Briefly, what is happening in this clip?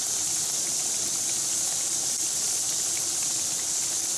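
Croquettes frying in shallow oil in a frying pan, the oil sizzling steadily with a high hiss and faint crackles.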